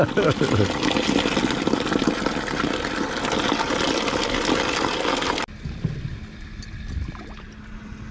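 Water pouring out of a mesh fish weigh bag and splashing onto asphalt, a steady hiss that stops abruptly about five and a half seconds in. A few light knocks follow.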